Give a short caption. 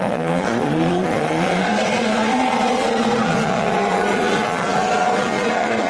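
Several 15 hp outboard motors on racing boats running hard at the same time, their engine notes overlapping. The pitches keep sweeping up and down as boats pass and throttle.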